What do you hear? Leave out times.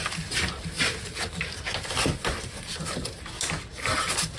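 Hand ratchet clicking in quick runs, with metal tools clinking on engine parts as bolts are worked loose.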